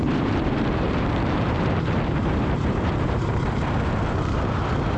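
Honda CRF450R dirt bike's single-cylinder four-stroke engine running under way, mixed with loud wind noise on the microphone.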